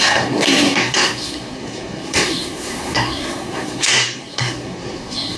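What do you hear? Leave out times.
Knife slicing through rows of phyllo-pastry baklava rolls in a metal baking tray: a string of irregular crackling cuts through the layered pastry, with the blade knocking and scraping on the tray.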